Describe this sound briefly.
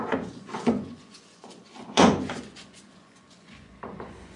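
Scattered metallic clunks and clicks of lathe tool holders being handled and set on the toolpost, a few with a short ring.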